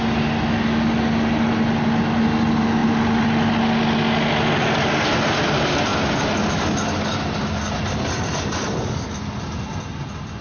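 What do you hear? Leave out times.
Airbus A320-214 airliner on landing approach.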